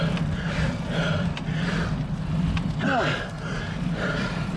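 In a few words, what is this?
breathing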